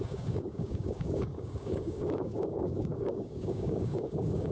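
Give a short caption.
Wind buffeting the microphone outdoors.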